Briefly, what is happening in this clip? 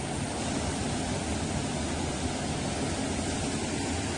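Swollen, muddy floodwater rushing through whitewater at the foot of the bank, a steady loud rush of water.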